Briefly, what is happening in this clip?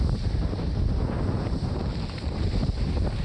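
Wind buffeting the microphone as the camera moves down a ski slope.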